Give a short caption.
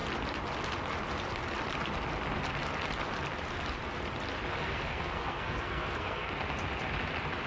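Rain beating on a roof.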